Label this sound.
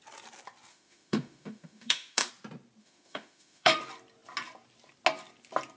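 frying pan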